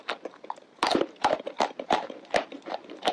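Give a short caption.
Close-up chewing of chalk coated in a wet paste.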